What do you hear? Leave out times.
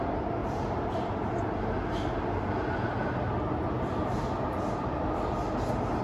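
Kawasaki–Nippon Sharyo C751B metro train running through a tunnel, heard from inside the car: a steady rumble of wheels on rail and running gear.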